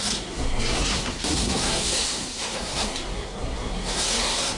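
A cardboard box scraping and rustling on a tiled floor as a person crawls into it head first, in several rough bursts, the loudest about one and a half seconds in.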